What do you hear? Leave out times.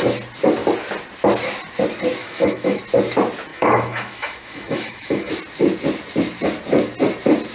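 Wooden rolling pin rolling out thin rounds of unleavened börek dough on a floured countertop.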